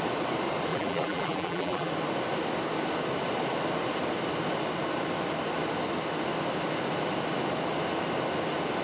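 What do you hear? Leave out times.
Steady cabin noise of a Boeing 737-800 climbing after take-off: the even rush of its CFM56-7B turbofan engines and the airflow, heard from a window seat beside the engine, with a faint steady whine in it.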